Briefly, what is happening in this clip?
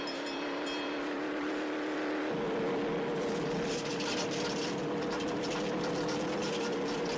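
Semi truck and car engines running hard at highway speed, a steady droning hum.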